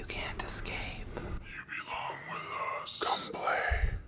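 A voice whispering words too breathy to make out, with a sharp hiss about three seconds in.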